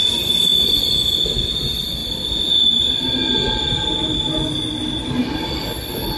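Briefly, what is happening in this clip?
Wheels of a double-deck passenger train squealing as it runs through a curve: a loud, steady, high-pitched squeal over the rumble of the passing cars.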